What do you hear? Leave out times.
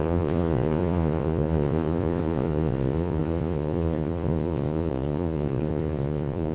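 Steady low mechanical rumble and hum of a long MRT station escalator in motion.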